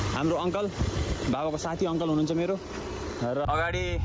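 A person talking, with a low background rumble. Shortly before the end the sound cuts abruptly to the steady low hum of a car's cabin.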